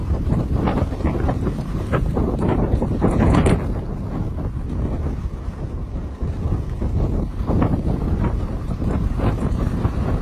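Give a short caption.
Wind buffeting the microphone of a camera carried down a ski run.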